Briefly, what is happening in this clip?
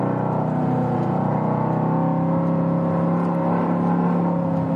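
Audi RS4 with an aftermarket Tubi exhaust, heard from inside the cabin while driving: a continuous engine and exhaust note whose pitch rises and falls as the car accelerates and eases off, with a few louder, harsher surges.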